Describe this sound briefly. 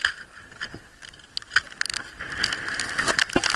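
Ice axe picks and crampon points striking and scraping on a frozen waterfall, with metal climbing gear clinking. The ice is so hard in the minus 19 °C cold that the axes barely bite. The strikes come as many scattered sharp knocks.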